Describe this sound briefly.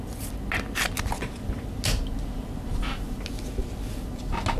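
Bowman Draft baseball cards being handled and flipped through by hand: faint sliding and rustling with a few light clicks.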